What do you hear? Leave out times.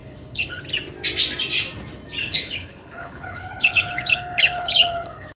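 Cockatiels in a wire cage chirping in short clusters of sharp calls, with wing flutters.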